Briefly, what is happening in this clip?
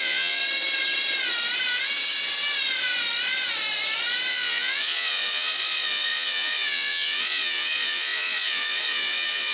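Lego Mindstorms NXT servo motors and their gearing whining as they drive a Lego Technic truck, the pitch wavering up and down.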